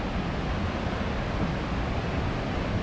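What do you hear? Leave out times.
Steady rushing of whitewater: the Yellowstone River's rapids pouring over the brink of the Upper Falls.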